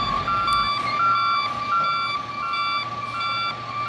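Garbage truck's reversing alarm beeping steadily, a bit under two beeps a second, over the low running of the truck's engine.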